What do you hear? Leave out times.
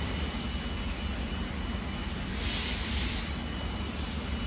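Steam engine of a century-old paddlewheel steamer running: a steady deep rumble.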